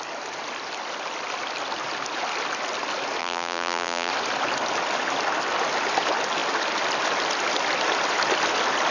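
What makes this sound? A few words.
stream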